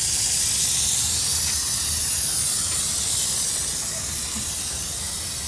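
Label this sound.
spray can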